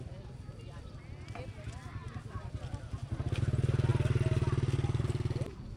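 A motorcycle engine running close by, its low, fast pulsing much louder from about two and a half seconds in and dropping away shortly before the end.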